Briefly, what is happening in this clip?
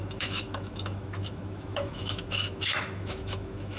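Scattered clinks, knocks and scrapes as a steel hand-saw blade, its metal back strip and plastic handle are handled and fitted together on a workbench.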